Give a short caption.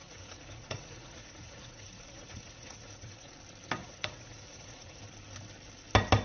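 A plastic spoon stirring pork in a simmering sauce in a frying pan, with scattered scrapes and taps against the pan over a faint steady sizzle.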